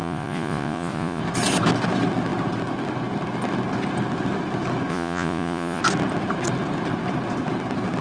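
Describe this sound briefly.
A steady low hum runs throughout.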